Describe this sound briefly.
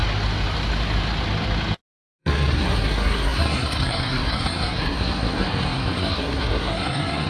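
Large box truck's diesel engine running close by, a steady low rumble.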